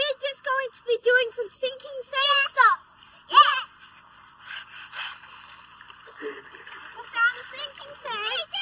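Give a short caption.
Young children's high-pitched voices and squeals, with the splashing of feet wading through shallow water.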